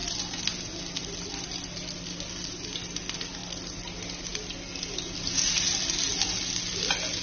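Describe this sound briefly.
Hot coconut oil sizzling and crackling in a non-stick pan as skewered minced-mutton kebabs are laid in to shallow-fry.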